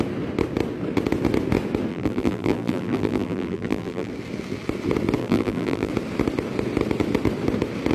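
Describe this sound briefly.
Fireworks display: a dense, continuous barrage of bangs and crackling from ground fountains and aerial shells going off together.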